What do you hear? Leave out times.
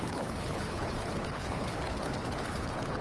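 Dirt bike riding on a sand track.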